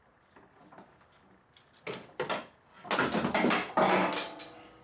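Clattering knocks and scrapes from the oil filter housing and old filter being pulled out and handled. The knocks build over about three seconds and end with a short ring.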